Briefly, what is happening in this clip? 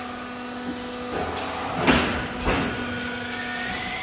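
Automatic fly ash brick-making plant running: a steady machine hum under irregular sharp metal clanks and knocks from the pallets and machinery.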